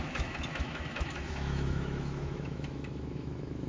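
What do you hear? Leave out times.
Single-cylinder diesel engines of walking tractors being started with a hand crank: the crank spins each engine up with a rising whir and clicks, and the engine catches and runs with a fast, even thudding.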